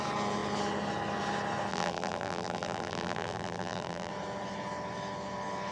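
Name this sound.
helicopter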